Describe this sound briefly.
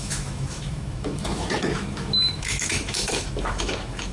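A badminton racket being strung with BG66 Ultimax string on a stringing machine: scattered sharp clicks and clinks from the clamps and tools, and string rubbing as it is drawn through the frame.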